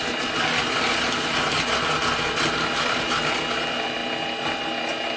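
Mini lathe carriage being hand-cranked along the bed, its handwheel and rack gearing giving a light, steady mechanical rattle.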